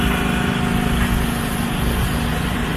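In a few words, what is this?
engine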